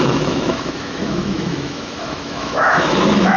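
Doubled embroidery thread drawn up through fabric stretched in a hoop, a soft rustling pull, with a brief faint sound about two and a half seconds in.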